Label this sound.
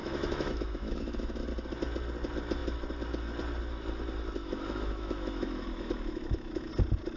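dirt bike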